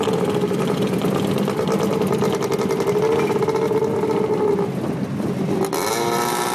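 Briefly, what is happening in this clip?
Rally car engines running at idle in a paddock, a Mitsubishi Lancer Evolution and a Subaru Impreza among them.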